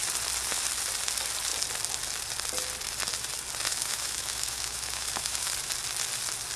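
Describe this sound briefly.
Thick Black Angus ribeye steak searing on a flat steel griddle plate, sizzling steadily in bubbling fat with scattered small pops.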